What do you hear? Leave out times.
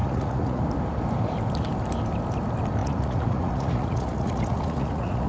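Young Muscovy ducks dabbling and splashing in shallow water at a pond's edge, with scattered small ticks and wet sounds over a steady low rumbling noise.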